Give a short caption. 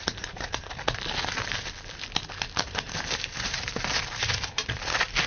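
Plastic postal mailer and its packing tape being torn open by hand, with continuous crinkling and crackling of plastic film and bubble wrap as the parcel is pulled out.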